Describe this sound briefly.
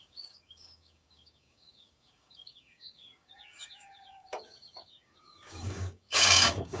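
A steel turning tool cutting the inside of a small cherrywood bowl on a pole lathe, giving a rasping scrape with each downstroke as the wood spins against the blade.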